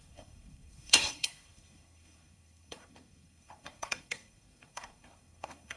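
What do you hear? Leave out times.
Scattered small clicks and clinks of hand tools, a screwdriver and needle-nose pliers, on a string trimmer's plastic housing and carburetor parts.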